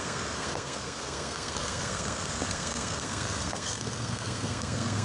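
A spoon knocks twice against a skillet, about three seconds apart, as rice is scooped out onto a plate, over a steady hiss.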